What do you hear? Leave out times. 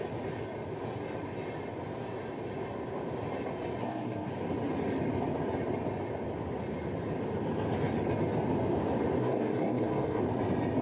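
LHB passenger coaches passing at full speed.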